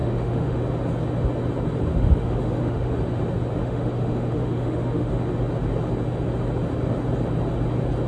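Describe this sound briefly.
A 52-inch Hunter Original ceiling fan with an oil-bath PSC motor and four blades running steadily. A low motor hum sits under the even rush of air from the blades.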